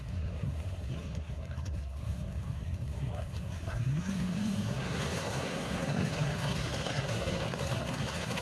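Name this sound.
race car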